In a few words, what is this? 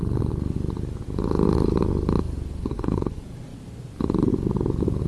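cat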